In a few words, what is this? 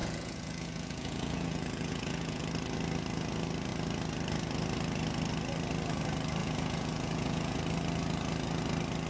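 drilling rig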